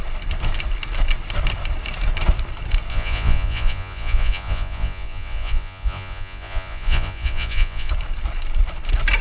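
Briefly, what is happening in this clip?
Mountain bike ridden over rough trail, rattling with constant irregular knocks over a heavy low rumble.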